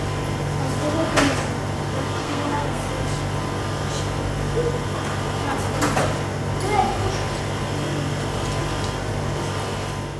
Kiikla Shop, Kiikla Estonia
sounds captured inside the local shop. recorded during the field work excursion for the Estonian National Museum.